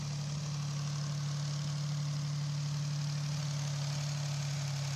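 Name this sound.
car engine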